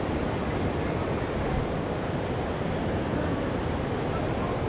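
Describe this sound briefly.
Steady, loud rushing roar of the Niagara River's whitewater rapids, unbroken throughout.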